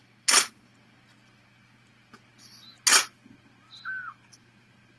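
Two short, sharp bursts of noise about two and a half seconds apart, then a brief high squeak from a young kitten near the end.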